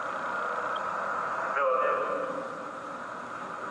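A voice speaking one short phrase on stage about two seconds in, over a steady background hiss.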